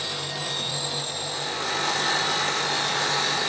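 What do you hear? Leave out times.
Table saw cutting through a 5 mm aluminium plate: a steady sawing noise with a faint high whine.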